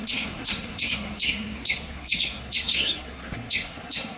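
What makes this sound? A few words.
bird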